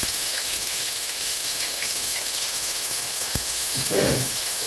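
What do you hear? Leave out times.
Spring rolls shallow-frying in hot oil in a stainless steel pan: a steady sizzle with a few sharp pops.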